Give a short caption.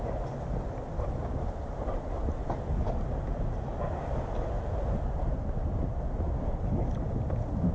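Wind buffeting the microphone of a head-mounted GoPro Hero 5, a steady low rumble.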